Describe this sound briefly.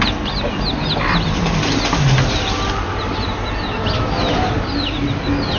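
Chickens clucking in a pen, with a busy run of short, high, falling chirps through most of it and a couple of brief rustles.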